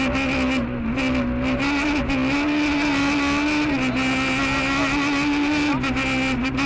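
Peugeot 306 Maxi kit car's 2.0-litre four-cylinder engine running at high revs, heard from inside the cockpit. Its pitch stays high and steps down and back up a few times.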